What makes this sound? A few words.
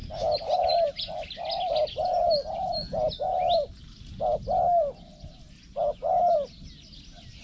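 dove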